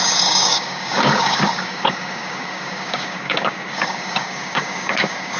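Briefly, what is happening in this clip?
A run of about ten sharp, irregularly spaced clicks and knocks over a steady hiss with a faint high tone.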